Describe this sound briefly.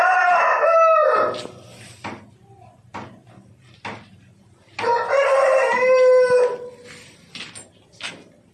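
Aseel roosters crowing.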